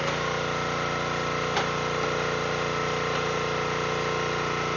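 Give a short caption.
Small gasoline engine of a Black Diamond hydraulic log splitter running steadily under load as the ram drives a firewood round through the wedge. Its note changes a couple of times, and a few short sharp cracks come as the wood splits.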